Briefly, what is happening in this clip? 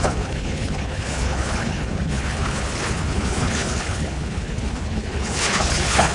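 Water churned up by a pontoon boat's outboard propeller washing and splashing onto the concrete boat ramp, with wind rumbling on the microphone.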